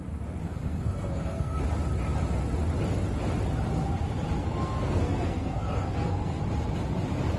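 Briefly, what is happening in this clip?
Kita-Osaka Kyuko 8000 series electric train pulling out of a station.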